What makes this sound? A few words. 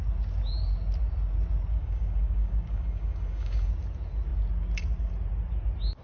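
rumble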